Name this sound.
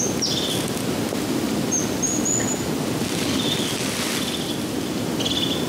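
bird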